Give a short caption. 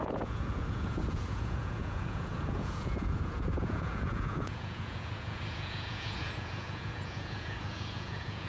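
Distant jet aircraft engines.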